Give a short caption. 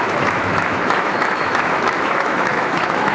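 A large audience applauding steadily throughout, with scattered voices calling out over the clapping.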